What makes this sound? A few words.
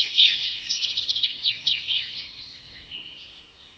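bird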